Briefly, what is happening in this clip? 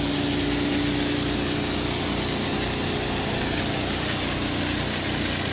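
Janilink portable carpet extractor running steadily, its motor humming as the wand passes over carpet.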